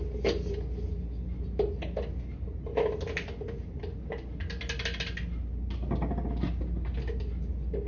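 Plastic foam-pump hair mousse bottles being handled and opened: scattered light clicks and knocks of the pump head and bottles, a short hissy rush about five seconds in, then mousse poured from one bottle into the other.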